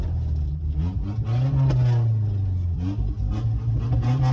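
1997 Nissan pickup's engine heard from inside the cab, revving up and dropping back twice as the truck is driven through the gears of its manual transmission, with the cab rattling.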